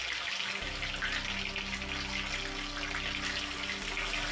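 Onions frying in hot oil in a steel kadhai, sizzling steadily. Near the end ginger-garlic paste is poured in from a bottle and the sizzling gets a little louder.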